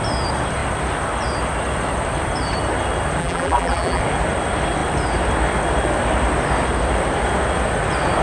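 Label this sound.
jet aircraft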